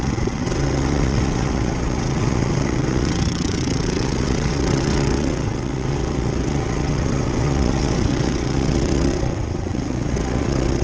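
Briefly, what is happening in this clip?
Small single-cylinder 212cc four-stroke mini bike engine running under load on a trail ride. Its pitch rises and falls with the throttle and drops off briefly a few times, over steady rushing noise.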